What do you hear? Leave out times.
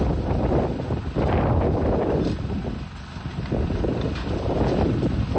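Long-reach demolition excavator breaking into a concrete building: its engine running under load, with rubble crunching and falling in uneven surges, mixed with wind buffeting the microphone.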